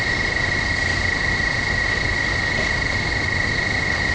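Crickets chirping in a steady, unbroken high trill.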